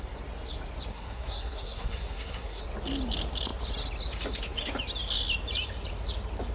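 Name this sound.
wildlife chirping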